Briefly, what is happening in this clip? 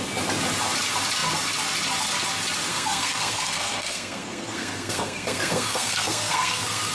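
Vibratory bowl feeder running, a continuous dense metallic rattle of hex-head screws with washers jostling and clinking in the vibrating bowl, easing briefly a few times.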